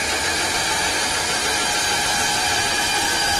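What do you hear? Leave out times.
TOTAL benchtop band saw running steadily while its blade cuts a curve through a thick block of wood.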